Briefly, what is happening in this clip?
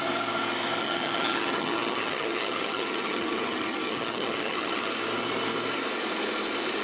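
Small benchtop wood lathe running steadily while a hand-held turning tool cuts the spinning wooden blank: a continuous scraping of the cut over the motor's whine.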